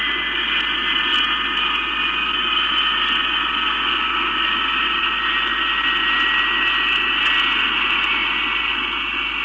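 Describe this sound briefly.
Rolls-Royce Avon turbojet of the BAC 221 (rebuilt Fairey Delta 2) running on the ground.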